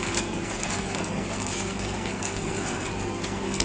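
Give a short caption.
Steady low mechanical hum of a running machine, with a few faint light clicks.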